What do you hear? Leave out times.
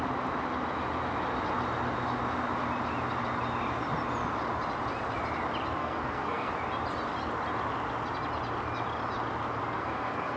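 Steady low mechanical rumble with a low hum that shifts in pitch now and then, and faint, short, high chirps scattered throughout.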